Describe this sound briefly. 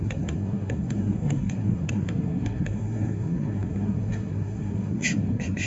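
Cockatiel making short, sharp clicks.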